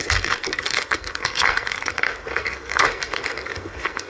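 Foil wrapper of a Japanese Pokémon booster pack crinkling in irregular crackles as it is handled and opened by hand.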